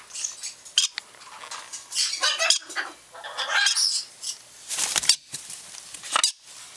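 Baby parrots squawking and chattering in a brooder, harsh raspy calls coming in short bursts one after another. There is a brief rustling bump about four and a half seconds in.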